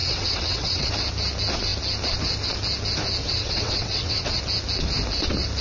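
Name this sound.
insects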